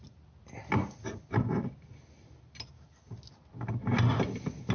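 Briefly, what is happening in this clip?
Clinking, clicking and tapping of metal tools and motorcycle drum-brake parts being handled and fitted. The clinks come in irregular clusters of quick strikes with short pauses between them.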